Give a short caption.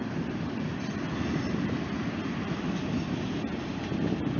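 Freight cars rolling past on the rails: a steady low rumble of wheels and couplings.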